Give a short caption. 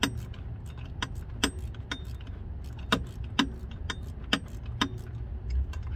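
Sharp metallic clicks and clinks of hand tools on metal under a car's hood.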